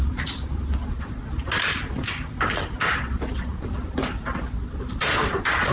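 Aluminium stepladder being folded and carried off: a series of separate knocks and clatters, the sharpest a little before the end, over a steady low hum.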